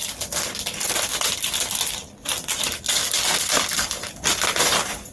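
Thin clear plastic bag crinkling and rustling as it is handled and opened, on and off, with short pauses about two and two and a half seconds in.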